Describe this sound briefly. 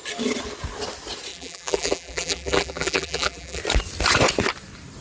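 Handling noise from fingers on the camera's microphone: faint scattered clicks and scrapes.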